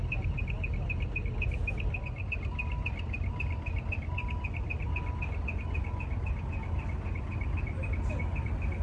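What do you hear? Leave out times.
Large bus's diesel engine running at low speed as it drives slowly past.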